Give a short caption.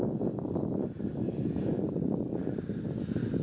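Electric RC model plane (a Dynam Beaver) flying overhead.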